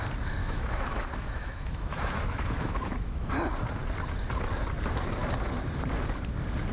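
Downhill mountain bike ridden flat out on a loose dirt track, heard from a rider-mounted camera: steady wind buffeting on the microphone over the rumble of tyres on dirt. Sharp clattering knocks from the bike hitting rough ground come a few times, most plainly about two and three seconds in.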